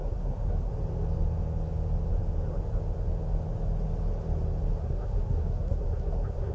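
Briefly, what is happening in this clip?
Single-engine light aircraft's engine and propeller running steadily in cruise flight, a constant low drone heard from inside the cockpit.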